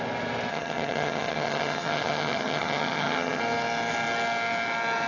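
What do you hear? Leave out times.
Several small two-stroke outboard racing hydroplanes running at full throttle together, their engine notes layered into a steady high-pitched whine.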